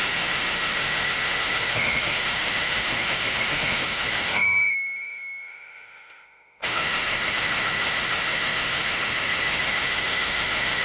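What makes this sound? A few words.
tractor engine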